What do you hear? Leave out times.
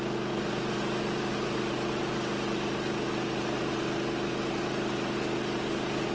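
The engine of a Woodland Mills HM130MAX bandsaw sawmill running steadily at one even pitch while the band blade cuts through a large ponderosa pine log.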